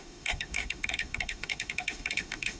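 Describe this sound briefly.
Metal teaspoon stirring sugar into tea in a glazed ceramic mug, clinking rapidly against the inside of the mug.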